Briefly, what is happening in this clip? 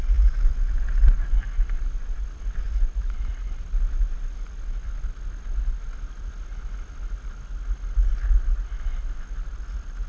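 Wind rumbling on a GoPro microphone over calm water.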